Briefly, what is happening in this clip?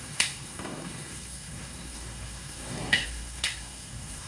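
Garlic and chopped onion sizzling in hot oil in an aluminium wok, with sharp clicks and taps against the metal.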